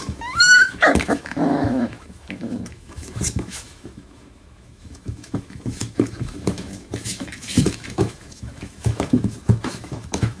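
Four-week-old Labrador retriever puppies play-fighting: a sharp rising yelp about half a second in, then a lower whine, followed by scuffling with short whimpers and small growls. The yelp is the cry of a pup bitten too hard by a littermate, since pups this young have not yet learned bite inhibition.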